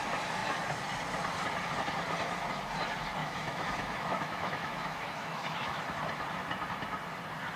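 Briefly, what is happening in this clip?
Steam locomotive hauling a train of passenger coaches past, the wheels rolling along the rails.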